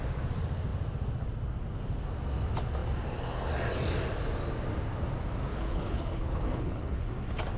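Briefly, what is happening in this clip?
City street traffic with a heavy, steady wind rumble on the microphone.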